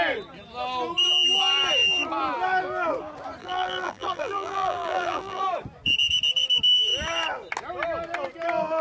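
A group of football players shouting and cheering around a one-on-one hitting drill. Two long, shrill, steady whistle tones cut through, one about half a second in and a longer one about five and a half seconds in.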